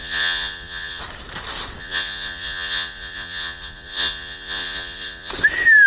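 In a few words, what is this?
footsteps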